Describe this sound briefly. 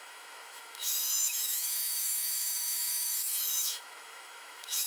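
Mini lathe cutting aluminium.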